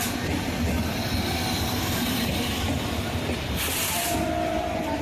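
Passenger train coaches rolling past on the track, a steady low rumble with wheels clicking over rail joints about twice a second. A brief hiss rises just before 4 s, and a thin steady wheel squeal comes in near the end.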